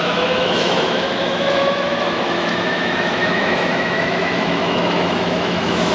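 Taipei Metro train pulling out of the station, its motors whining in several tones that climb slowly in pitch as it gathers speed, over a steady rumble.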